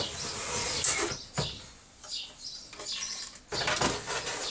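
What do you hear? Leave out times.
Wooden cabinet door swung open and a pull-out shelf carrying a bench drill press drawn out on its drawer slides: irregular knocks, clicks and rumbling handling noise.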